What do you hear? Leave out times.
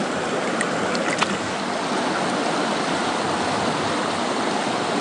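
Small creek's water running over rocks: a steady rush, with a few faint clicks scattered through it.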